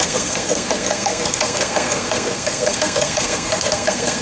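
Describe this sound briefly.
Small 3D-printed low-temperature Stirling engine running.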